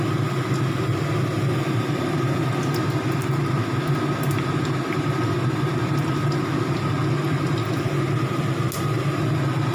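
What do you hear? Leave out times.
A steady low machine hum.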